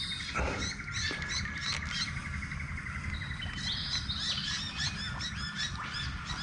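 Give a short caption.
Wild birds chirping and trilling in the riverside bush, many short high calls repeating and overlapping.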